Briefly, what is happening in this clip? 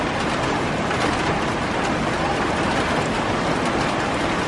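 Steady rain falling, an even, dense hiss.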